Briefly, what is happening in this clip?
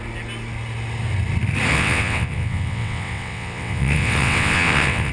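A light jump plane's engine drones steadily in the cabin.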